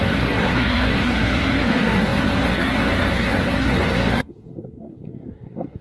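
Garden tractor engine running steadily at a constant speed, cutting off suddenly about four and a half seconds in, leaving only faint low sounds.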